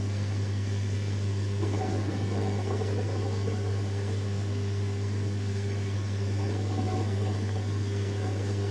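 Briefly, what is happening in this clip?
Hoover Dynamic Next washing machine's drain pump running with a steady hum.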